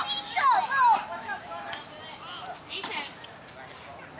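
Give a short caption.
A plastic toy bat and plastic golf club hitting a hanging piñata.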